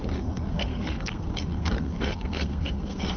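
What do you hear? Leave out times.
Eating grilled catfish with the hands: close-up chewing with many sharp, crackly clicks as the skin and flesh are pulled apart and bitten.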